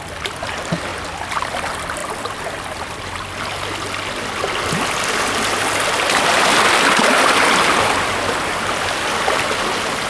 石雨傘漁港, Chenggong Township - sound of the waves
Small fishing port, Birdsong, Sound of the waves
Zoom H2n MS +XY
8 September, ~11:00